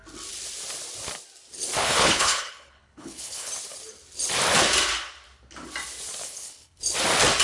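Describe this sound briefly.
Steel lifting chains hanging from a loaded barbell rattling and clinking through six deadlift reps.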